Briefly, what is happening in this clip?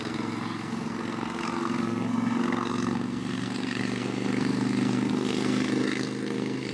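A motor engine passing.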